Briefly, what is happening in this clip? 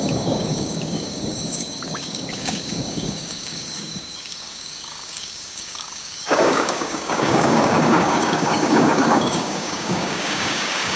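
Thunder rumbling.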